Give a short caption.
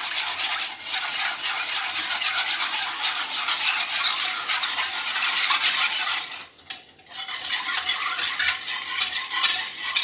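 Metal balloon whisk in a saucepan of milk and flour.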